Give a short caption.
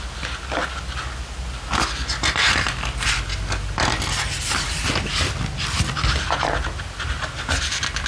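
Glossy photobook pages being handled and turned by hand: irregular papery swishes, slides and soft clicks.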